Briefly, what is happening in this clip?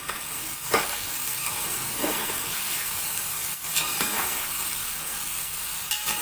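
Boiled chickpeas sizzling as they fry in spiced oil and masala in a large metal pot.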